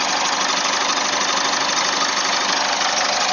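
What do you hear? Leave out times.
Ford Figo's TDCi diesel engine idling steadily with its diesel clatter, heard close to the open oil filler neck.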